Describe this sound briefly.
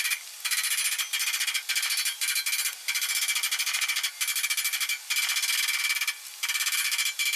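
Hammer blows on a 0.080-inch aluminum sheet flange being bent down to 90 degrees over clamped steel square tubing.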